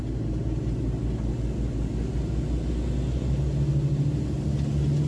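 Semi-truck tractor unit's diesel engine running as the empty rig drives off, its pitch climbing from about three seconds in as it picks up revs.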